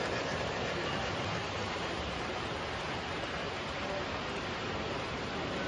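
O gauge model trains rolling past on metal track, a steady rumbling whir of wheels and motors as a long intermodal container train goes by.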